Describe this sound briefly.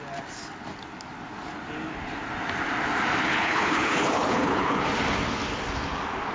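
A road vehicle passing by.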